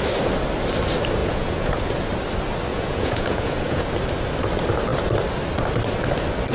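Computer keyboard typing: quiet, irregular keystroke clicks in short runs, sparse at first and coming thicker about halfway through.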